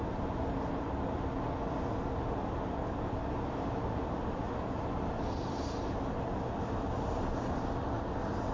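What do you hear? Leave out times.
Steady road and engine noise heard from inside a moving car.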